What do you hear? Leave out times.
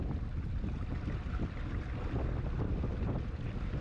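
Wind buffeting the microphone over the steady rush of water along the hull and wake of a wooden sailing dinghy under way.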